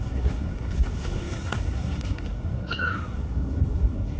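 A cat meows once about three seconds in, a short high call that dips slightly at the end, with a couple of faint clicks before it.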